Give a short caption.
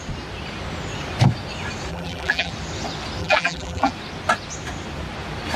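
Hands clearing ground cover: plants pulled and twigs, leaves and stones snapping and crackling in irregular sharp clicks, over a steady background hiss.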